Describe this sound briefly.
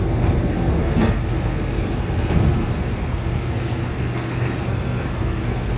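Kawasaki & Nippon Sharyo C751B train standing at a platform.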